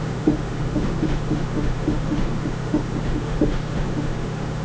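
Dry-erase marker writing on a whiteboard: a run of short, irregular squeaks and taps as letters are drawn, over a steady low hum.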